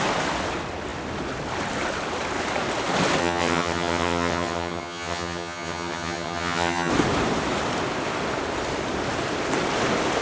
Beach, Sound of the waves
Zoom H4n+Rode NT4